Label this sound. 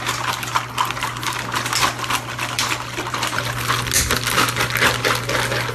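plastic packaging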